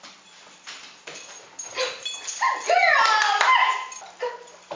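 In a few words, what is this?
dog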